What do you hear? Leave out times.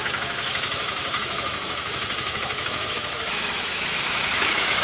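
An engine running steadily at idle, with a fast, even pulse.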